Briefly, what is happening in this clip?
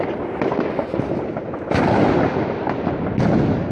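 Many fireworks going off at once: a near-continuous din of bangs and crackling.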